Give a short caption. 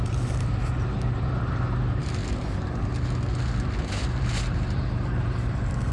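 Gleaner combine running while harvesting soybeans: its engine and threshing machinery make a low, even drone, with a few faint clicks.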